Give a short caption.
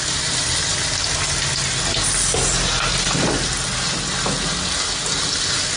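Onions, tomatoes and chickpeas sizzling in a frying pan over a gas flame, with a steady hiss and short clicks and scrapes of a spoon against the pan now and then.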